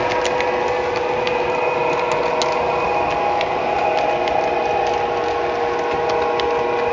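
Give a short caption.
OO gauge model train, a Class 92 locomotive hauling Mk5 sleeper coaches, running on the track with a steady whine and light clicking.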